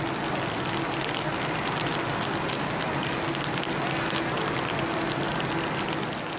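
Light rain falling, with scattered sharp drip ticks, over a steady low machinery hum.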